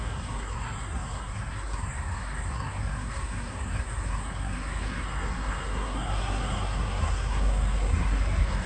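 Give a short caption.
Insects chirring steadily in the background.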